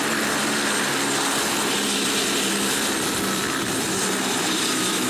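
Bell 206 JetRanger helicopter running on the ground, its turbine engine and two-bladed main rotor turning steadily, with a thin high whine over the rotor noise.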